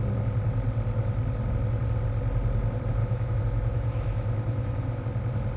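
Steady low hum with a few faint steady tones above it, the background noise of a computer recording setup.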